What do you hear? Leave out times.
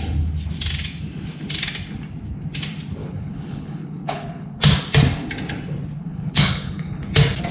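Hand tools and metal parts being handled on a motorcycle: scattered sharp clicks and knocks.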